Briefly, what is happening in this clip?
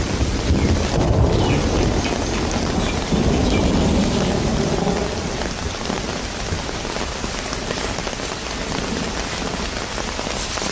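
Steady rain falling on the ground and vegetation, with two rolls of thunder.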